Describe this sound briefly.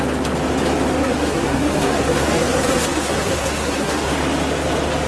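Side-mount blueberry harvester working behind its tractor: steady engine and machinery noise with a constant whine, and a few light ticks scattered through.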